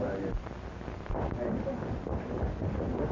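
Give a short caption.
Indistinct voices of several people talking, with scattered knocks and bumps over a steady low hum.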